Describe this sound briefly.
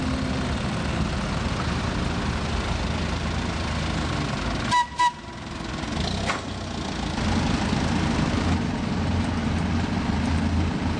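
Engine of a small Brookville industrial locomotive running steadily.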